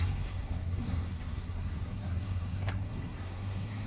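Low, steady rumble of a motor vehicle engine that slowly fades, with a few faint sharp ticks, one about two and a half seconds in.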